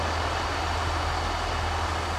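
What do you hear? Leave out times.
Diesel engine of a Shinkansen track-maintenance vehicle running steadily, a constant low hum over an even hiss.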